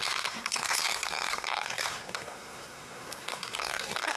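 Clear plastic blister packaging crinkling and crackling in rapid irregular clicks as an action figure is worked out of it by hand, easing off for about a second just past halfway before starting again.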